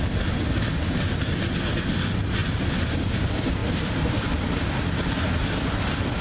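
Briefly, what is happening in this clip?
Freight cars, covered hoppers and tank cars, rolling past steadily with a continuous low rumble of steel wheels on rail.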